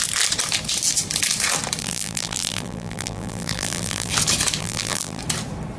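Crimped plastic wrapper of a Topps Chrome baseball card pack being torn open and crinkled by hand: a dense run of crackles that thins to a few sparse clicks in the last second or so.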